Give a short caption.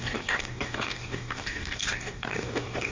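Curly fries being chewed close to the microphone: many small, sharp crunches in an irregular run.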